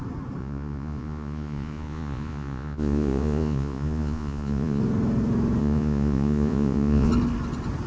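The stock 5.0 Coyote V8 of a 2014 Mustang GT running on the move. It starts as a low rumble, then about a third of the way in turns suddenly louder with a steady engine tone, as under acceleration.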